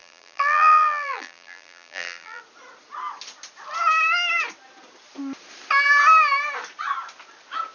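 Persian cat meowing from inside a wire cage: three long, drawn-out meows, the middle one rising in pitch, with fainter short sounds between them. The cat is calling to be let out of the cage.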